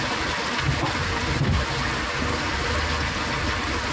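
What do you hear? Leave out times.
Clams sizzling in a hot wok while a spatula stirs them, with bursts of clattering from the spatula and shells against the wok.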